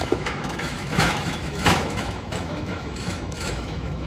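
Metal shopping cart rattling and clicking as it is pushed along a hard store floor, with two louder rattles near the middle.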